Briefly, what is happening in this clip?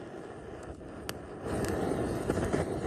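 Charcoal fire in a clay brazier flaring up.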